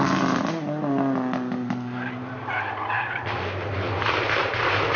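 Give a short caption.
Rally car engines at full throttle on a tarmac stage, revving up and dropping back over and over through quick gear changes, as several cars pass in turn: a Porsche 911 first, a Peugeot 208 later on.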